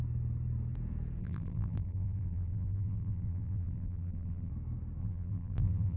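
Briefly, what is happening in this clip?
2014 Porsche 911 Turbo S's twin-turbocharged flat-six idling steadily, heard from inside the cabin, with a few sharp clicks of dashboard buttons being pressed.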